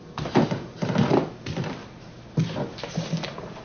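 Footsteps and a series of light knocks and thuds in a small room.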